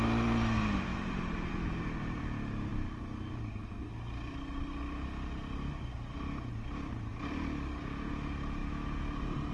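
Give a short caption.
Dirt bike engine running on an off-road trail, its pitch rising and falling as the throttle is worked, with a few brief louder knocks along the way.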